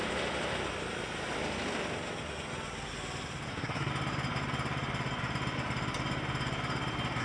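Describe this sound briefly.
Woodland Mills HM122 portable bandsaw sawmill cutting a log: its small gasoline engine runs steadily under load while the band blade saws through the wood.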